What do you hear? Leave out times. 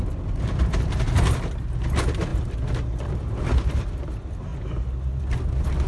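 Nissan Navara NP300 ute climbing a soft sand dune track, heard from inside the cab: a steady low engine drone under load, with repeated knocks and rattles as the vehicle bounces over the ruts.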